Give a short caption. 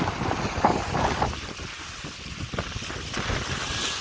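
Wind buffeting the microphone over shallow sea water washing and lapping.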